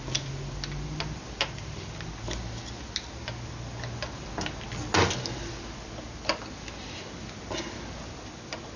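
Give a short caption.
Sparse light clicks and clinks of hand tools and small metal parts being handled.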